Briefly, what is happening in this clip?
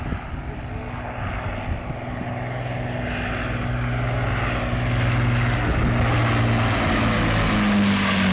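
Avro Lancaster bomber's four Rolls-Royce Merlin piston engines on a low flypast.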